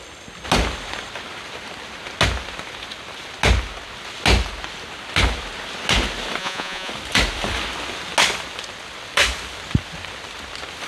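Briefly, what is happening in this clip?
A blade chopping into bamboo.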